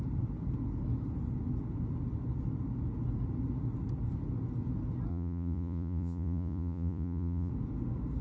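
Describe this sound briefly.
Steady low drone inside a Boeing 737 cabin during the descent to landing: engine and airflow noise heard from a window seat, with no changes in pitch or level.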